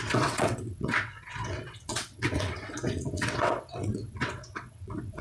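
Hands tossing chopped vegetables through a wet sauce and oil in a plastic bowl: irregular wet, squishing strokes, one sharper stroke a little past the middle.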